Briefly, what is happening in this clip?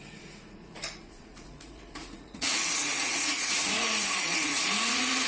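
Prestige mixer grinder running with its small steel jar, grinding dried red chillies and whole spices into masala.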